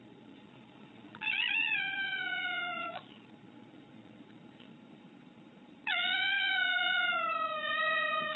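Domestic cat meowing twice: two long, drawn-out meows, the second longer than the first, each sliding slightly down in pitch.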